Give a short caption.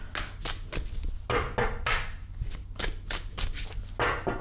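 A deck of tarot cards being shuffled by hand.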